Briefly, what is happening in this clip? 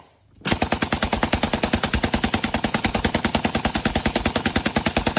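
M60D 7.62 mm belt-fed machine gun firing long full-auto bursts.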